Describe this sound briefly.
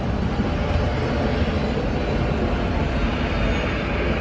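Steady loud rumble of aircraft and airport ground machinery, with a high whine, heard inside an enclosed jet bridge during boarding, with faint passenger voices.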